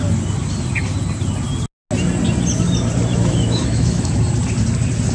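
Scattered short bird chirps over a steady low hum. The sound drops out for a moment about two seconds in.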